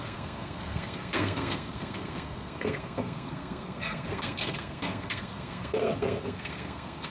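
Clicks, knocks and clatter of parts being handled inside a refrigerator's freezer compartment, around its rear cover panel. A handful of sharp knocks sound over a steady low hum, with the loudest clunk about five and a half seconds in.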